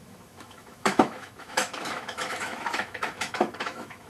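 Rummaging through a drawer: small hard objects clicking and clattering irregularly, with a sharp knock about a second in.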